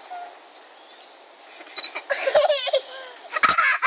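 Children laughing in short high-pitched bursts, starting about two seconds in, with a few sharp knocks among them, over a steady high insect drone.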